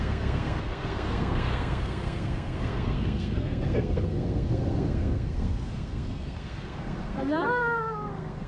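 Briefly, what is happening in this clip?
Motor scooters passing close by on a bridge lane, their small engines running and fading, over a steady rumble of wind on the microphone.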